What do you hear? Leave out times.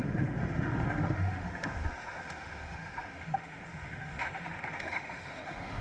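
Scuba diver's breathing heard underwater.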